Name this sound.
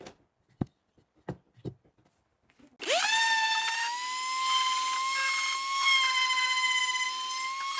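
cordless drill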